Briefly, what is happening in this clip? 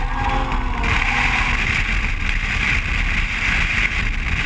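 Nissan S13 with an RB30DET turbo straight-six drifting: engine held high in the revs while the rear tyres squeal and skid.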